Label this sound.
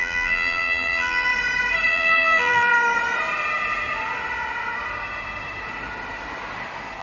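ambulance siren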